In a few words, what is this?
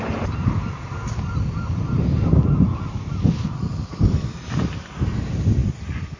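travel hoist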